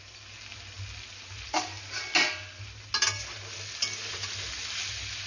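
Two clanks as the metal lid comes off an aluminium kadai, then potato and green tomato pieces sizzling while a metal spatula stirs and scrapes them against the pan.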